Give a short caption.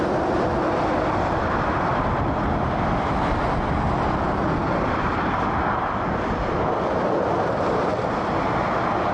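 Motorway traffic passing: lorries and cars with tyre noise and diesel engine drone, swelling and easing as each vehicle goes by.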